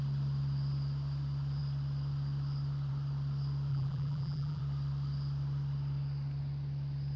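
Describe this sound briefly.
Insects chirping in a steady, high-pitched, pulsing trill over a steady low hum, the hum being the loudest thing.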